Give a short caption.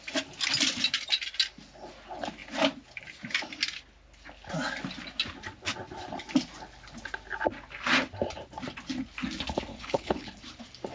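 Loose rock and gravel crunching, clattering and scraping under boots and hands as men climb down a narrow mine shaft, with irregular knocks throughout. Short breaths and grunts from the climbers come and go.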